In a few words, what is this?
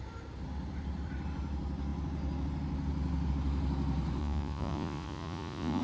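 dump truck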